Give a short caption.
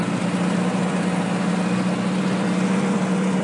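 Small dumper truck's Mini four-cylinder petrol engine running steadily.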